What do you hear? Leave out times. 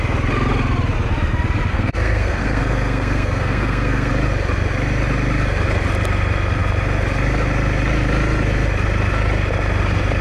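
Honda CRF250L's single-cylinder four-stroke engine running under way.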